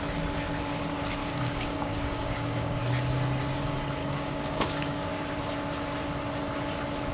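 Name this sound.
dog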